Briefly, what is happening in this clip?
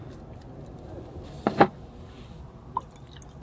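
Small handling noises on a work table.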